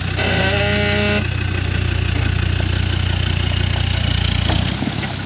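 Land Rover Defender 110 Td5's five-cylinder turbodiesel engine working under throttle as the truck crawls over rough ground, a steady low drone that drops away near the end. About half a second in, a held tone lasting about a second sounds over it.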